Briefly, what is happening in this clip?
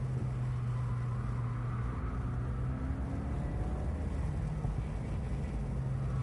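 Inside the cabin of a 2016 Ford Focus RS at track speed: the turbocharged 2.3-litre four-cylinder runs under throttle against steady wind and road noise.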